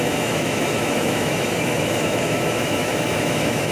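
Steady background noise, an even low hiss and rumble with no distinct events.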